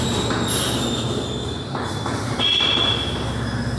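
Chalk scratching and squeaking on a blackboard as a label is written, with a louder high squeal about two and a half seconds in.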